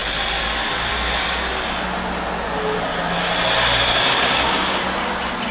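Passing road traffic, a broad rushing noise with a low rumble that swells to its loudest about four seconds in and then fades.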